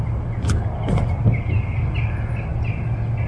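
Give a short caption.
Outdoor ambience: a steady low rumble.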